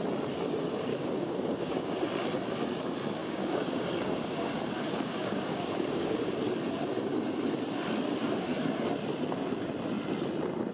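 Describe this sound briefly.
Twin turboprop engines of a de Havilland Canada DHC-6 Twin Otter floatplane running steadily as it taxis away on the water: a steady propeller drone with a faint high whine above it that wavers in pitch.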